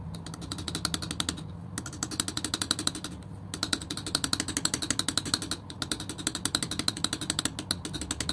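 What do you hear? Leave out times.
Metal palette knife mixing and spreading thick wet acrylic paint, giving spells of rapid fine sticky clicking and crackling. There are three spells.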